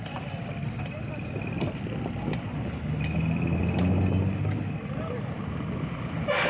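Busy market-street traffic: motor rickshaw and motorcycle engines passing, with voices in the crowd. A louder engine passes about halfway through, and a short, loud horn toot sounds near the end.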